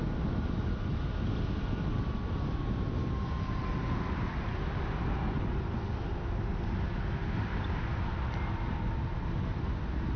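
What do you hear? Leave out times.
Wind rushing steadily over an action camera's microphone while riding along a road, with a faint whine that drifts up and down in pitch and a few short knocks.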